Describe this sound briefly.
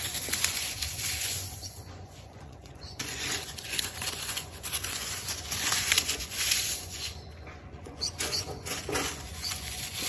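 Brittle carbon ash from a burnt black snake firework crunching and crumbling in a hand, with fragments pattering onto a steel plate in irregular crackles.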